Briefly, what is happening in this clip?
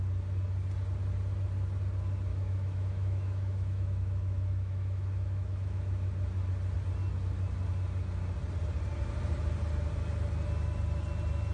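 Cabin noise of a Cessna Hawk XP: the engine and propeller drone steadily during the approach and landing roll.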